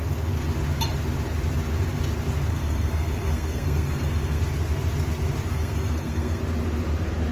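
Electric oven running while baking, giving a steady low hum with a few faint ticks.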